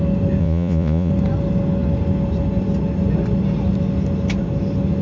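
Jet airliner cabin noise while the plane taxis after landing: the engines running at idle with a steady low hum and a constant whine. A brief click sounds about four and a half seconds in.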